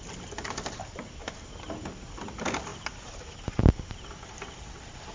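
Scattered clicking, rattling and knocking in a small fishing boat, with one sharp knock a little before four seconds in.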